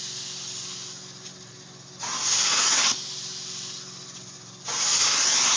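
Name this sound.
upholstery cleaner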